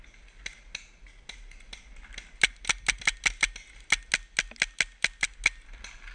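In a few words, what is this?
paintball gun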